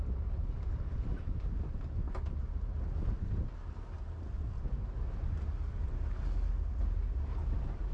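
Sportfishing boat's engines running with a steady low rumble, water rushing around the stern, and wind buffeting the microphone.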